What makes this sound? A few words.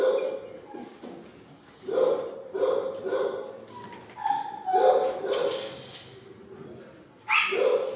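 dog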